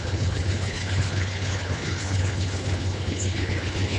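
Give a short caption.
An empty iron-ore train rolling past.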